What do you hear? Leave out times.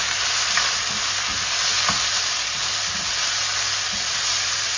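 Pork, chicken, shiitake mushrooms and dried shrimp sizzling in a nonstick wok as they are stir-fried with a spatula, with light scrapes and taps of the spatula against the pan.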